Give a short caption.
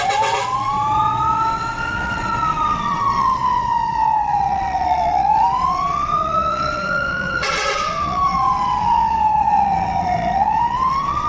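Fire engine siren wailing, heard from inside the cab.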